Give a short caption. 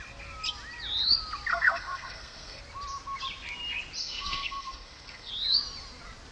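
A chorus of wild birds calling.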